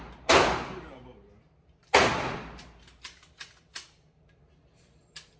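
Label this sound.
gunshot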